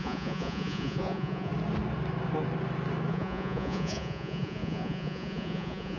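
Steady low hum of a vehicle engine running, with faint voices in the background.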